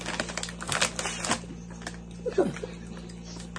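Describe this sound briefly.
Crunching of Ruffles Ridge Twists potato chips being chewed.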